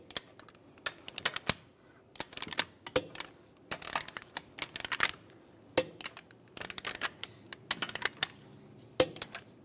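Click-type torque wrench and socket on a wheel's lug bolts being torqued to 89 ft-lb in a cross pattern: a sharp click about every three seconds as a bolt reaches torque, with clinks and rattles of the socket being moved to the next bolt in between.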